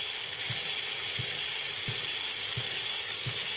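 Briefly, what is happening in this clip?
Small electric motor and gearbox working a doll's cam-driven crawling legs.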